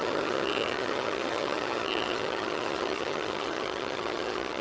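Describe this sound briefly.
G-scale model train cars rolling along garden-railroad track with a steady rolling rumble.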